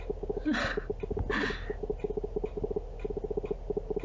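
Camera autofocus motor hunting for focus: a steady, rapid clicking buzz. Two short breathy exhales from a person come through about a second in and again just after.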